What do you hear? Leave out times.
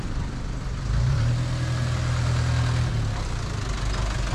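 A motor vehicle's engine running close by over street traffic noise.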